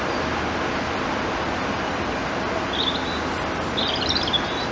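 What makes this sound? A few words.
bird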